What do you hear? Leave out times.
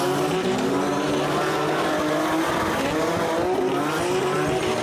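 Drift cars sliding sideways on tarmac: engines revving hard with the pitch sweeping up and down again and again, over a continuous tyre screech.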